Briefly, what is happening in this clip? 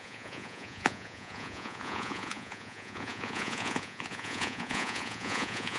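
Clear plastic fish-transport bag rustling and crinkling in irregular bursts as it is handled and the cable ties at its neck are cut with scissors.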